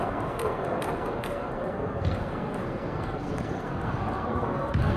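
Table tennis ball giving faint scattered clicks between points over the steady noise of a large hall, then a sharp loud thud about five seconds in as the serve starts the next point.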